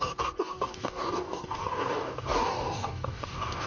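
Hushed whispering mixed with rustling, scraping and clicking as clothing and gear are handled close to the microphone.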